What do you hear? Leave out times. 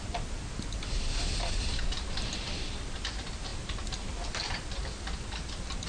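Typing on a computer keyboard: irregular, scattered key clicks with a few soft rustles, over a steady low hum.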